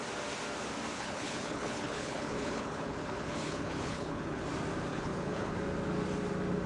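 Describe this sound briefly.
Motorboat's twin outboard engines running steadily.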